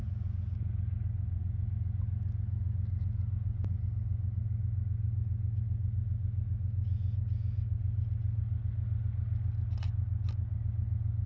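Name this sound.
diesel locomotive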